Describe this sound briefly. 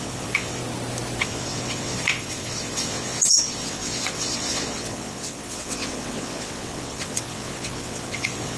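Irregular small sharp clicks and ticks of metal tools on a Canon 60D camera's mirror box as its tiny screws are taken out with a precision screwdriver and tweezers, over a faint low hum that comes and goes.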